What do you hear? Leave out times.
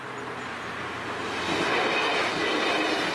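Diesel regional railcar approaching and passing over a level crossing.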